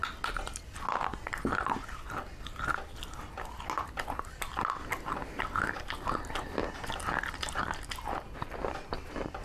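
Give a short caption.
Pieces of a terracotta clay pot being bitten and chewed.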